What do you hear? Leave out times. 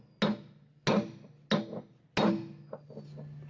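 Hammer blows on a drift held against a Sonalika DI-50 RX tractor's rear axle housing, knocking out the axle bearing.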